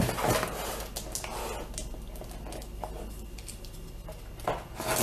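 Handling noise from a small cardboard box being moved about and set on a wooden desk, with rustles and light knocks, then a sharper knock near the end as a box cutter is picked up.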